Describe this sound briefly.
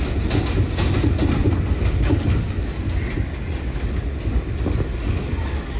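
New York City Subway R179 cars of an A train rolling past, a steady heavy rumble with wheels clacking over rail joints.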